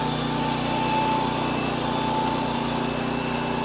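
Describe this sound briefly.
Woodland Mills band sawmill running with its engine steady under load as the blade saws through a dried white oak board.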